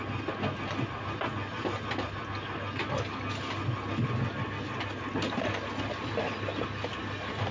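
Table sounds of eating: scattered light clicks and taps of a plastic spoon in a small cup and of hands at a cardboard chicken bucket, over a steady low hum.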